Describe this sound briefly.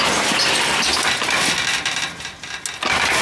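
AGL Soft Rápido sliding-gate opener motor driving the gate along its rack during a test of the brake setting, which is meant to stop the gate at the limit switch.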